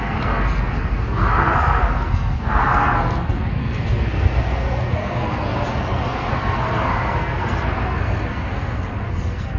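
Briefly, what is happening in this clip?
A person chewing and eating pizza fast, close to the microphone, over a steady low background rumble.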